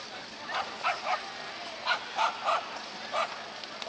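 A dog barking: seven short barks, three about a second in, three more around two seconds in and a last one near the end.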